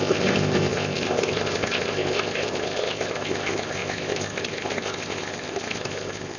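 Water running and splashing steadily, as from a fountain, cutting off suddenly near the end.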